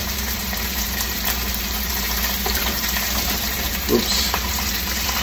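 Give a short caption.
Steak laid into a pan of oil heated to its smoke point: sizzling starts abruptly and carries on steadily, with fine crackles and pops of spattering fat.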